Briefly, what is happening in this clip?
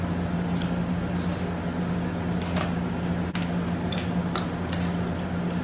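Eating sounds: short, scattered crackles and clicks of crispy fried chicken being torn apart and eaten, with a spoon working the food, about a dozen in all. Underneath is a steady low hum.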